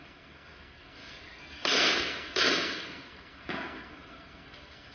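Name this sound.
softball bat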